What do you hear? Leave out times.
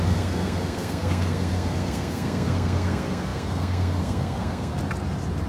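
Rooftop air-conditioning equipment running: a steady low hum with an even rush of fan air.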